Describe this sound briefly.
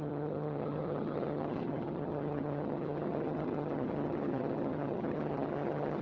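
Tuned Nissan GT-R's twin-turbo V6 under hard acceleration on track, its pitch climbing again and again as it pulls through the gears.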